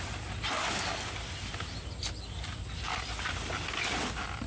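Short-handled hand hoe chopping into earth and taro roots. It makes about five separate scraping strikes, with soil and roots tearing and crumbling as the clump is dug free, over a low steady rumble.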